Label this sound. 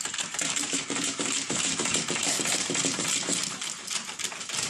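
toy dog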